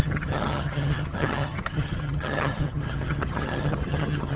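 Mountain bike ridden over a dirt singletrack trail, heard from a camera mounted on the bike or rider: a steady rumble and rattle of tyres and bike over the ground, with a rhythmic swell about once a second.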